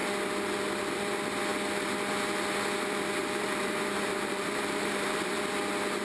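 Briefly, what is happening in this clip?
Model airplane's motor and propeller running steadily in flight, with rushing air, heard from a camera on board.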